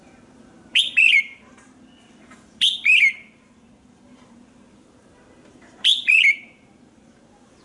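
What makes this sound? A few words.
bulbul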